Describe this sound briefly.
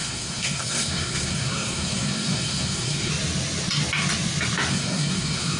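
Eggs being tapped and cracked against the rim of a frying pan.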